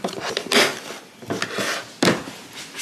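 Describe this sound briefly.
Hands handling glass food-storage containers, with clusters of clinks and knocks and a lid pressed shut.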